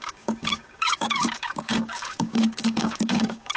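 Takeaway food containers and a cardboard delivery box being handled: a busy string of taps, clacks and knocks as lidded plastic and paper containers are lifted out and set down on a wooden table, with scratchy rustling of cardboard between them.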